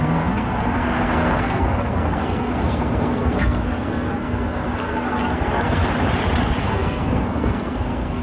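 City street ambience: a steady rush of traffic noise with wind buffeting the microphone and a steady low hum underneath. A sharp knock sounds about three and a half seconds in.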